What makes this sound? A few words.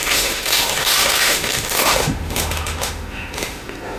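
foil pack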